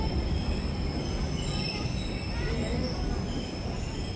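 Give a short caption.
Passenger train running on the rails, heard from aboard the coach.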